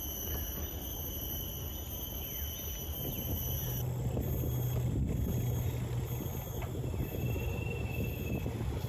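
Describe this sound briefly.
Steady high-pitched insect chorus in woodland, with a low rumble underneath.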